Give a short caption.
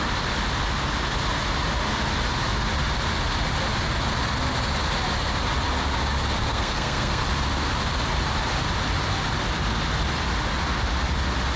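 Steady road traffic noise from cars on a wide road.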